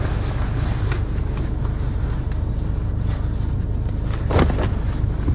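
Car engine idling with a steady low hum. A short thump about four seconds in, and a smaller one near the end.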